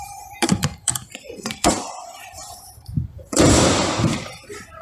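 A Geely Coolray's hood being closed: a few light clicks and knocks, then the hood slammed shut with a loud thud about three and a half seconds in.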